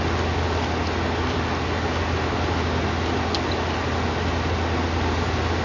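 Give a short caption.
Steady low hum and even background rumble of outdoor ambience, with a few faint, brief crisp clicks from pickles being bitten.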